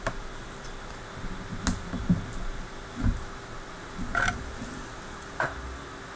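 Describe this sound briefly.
Scattered, irregular small clicks and taps of a sleying hook against a rigid heddle as warp yarn is pulled through its holes, over a steady background hum.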